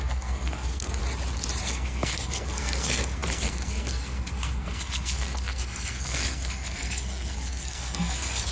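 Crackling and rustling of spruce-needle litter and handling noise as a bolete mushroom is pulled and twisted out of the forest floor by hand, with scattered short clicks over a steady low rumble.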